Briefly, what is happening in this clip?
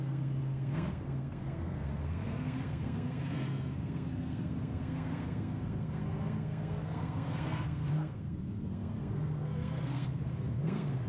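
Drift car engine idling loudly, with a couple of short revs, over people talking.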